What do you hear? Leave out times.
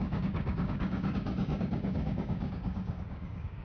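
German class 52 steam locomotive running past at close range with its train.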